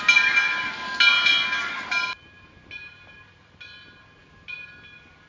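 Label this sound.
locomotive bell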